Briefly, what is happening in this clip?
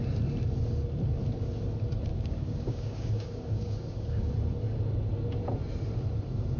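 Car engine and road noise heard from inside the cabin while driving.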